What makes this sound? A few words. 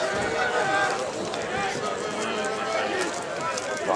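crowd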